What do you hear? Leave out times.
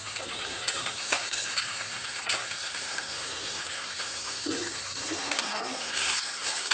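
American Staffordshire terrier puppies scrambling on newspaper: the paper rustles and crinkles under them over a steady hiss, with a few brief puppy cries.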